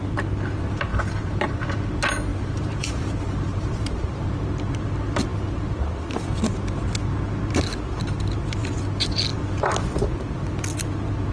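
Irregular small metallic clicks and taps of steel pliers jaws closing on and knocking against a fishing hook as it is handled, the loudest about nine and a half seconds in.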